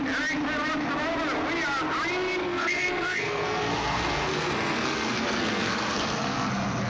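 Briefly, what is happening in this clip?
A pack of late model stock cars racing on a paved oval, the engines loud and steady.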